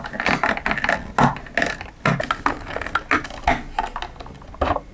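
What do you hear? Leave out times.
Irregular clicks, taps and knocks of small hard plastic parts being handled and fitted together while a clear plastic scale-model boxer engine kit is assembled, with short stretches of light scraping and rattling between quiet gaps.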